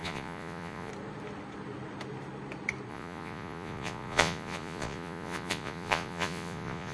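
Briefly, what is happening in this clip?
Irregular plastic clicks, snaps and knocks as hands pry loose the bottom cover of a Lenovo ThinkPad T580 laptop, in scattered clusters over a steady low hum.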